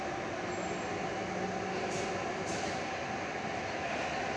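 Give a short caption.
Interior of a Soviet-built 81-71 metro car running along the line.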